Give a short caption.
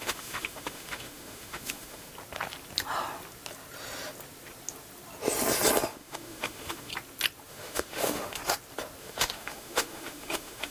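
Close-miked eating: chewing of seafood jjamppong noodles and shrimp fried rice, with many sharp clicks of chopsticks and a spoon against bowls.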